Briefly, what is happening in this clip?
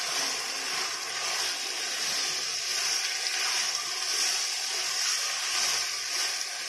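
Ghee sizzling with a steady frying hiss in a nonstick pan as ground dried-date paste is stirred and pressed with a silicone spatula.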